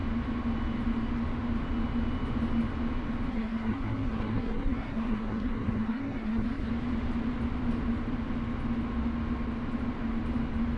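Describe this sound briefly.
Running sound inside a Chiba New Town Railway 9100-series electric train car with a Toyo GTO inverter, travelling between stations. The wheels rumble steadily on the rails under a steady hum that holds one pitch throughout, as at a constant speed.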